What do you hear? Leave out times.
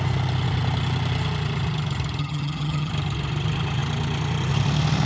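Three-cylinder diesel tractor engines working hard under load as a Mahindra 265 Power+ drags a fully loaded sand trolley through soft sand.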